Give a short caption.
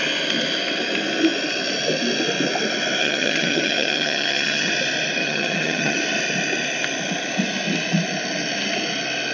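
Underwater ambience picked up by a GoPro Hero 5 inside its housing.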